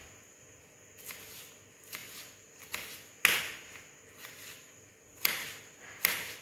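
Knife strikes on a cutting board as a yellow bell pepper is cut into pieces: about seven separate chops spaced irregularly, growing stronger, with the four sharpest in the second half.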